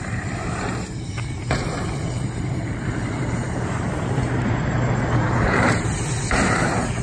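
Bicycle tyres rolling on a packed dirt track over a steady low rumble. The tyre noise swells about five and a half seconds in as the rider passes close by, followed by a sharp click.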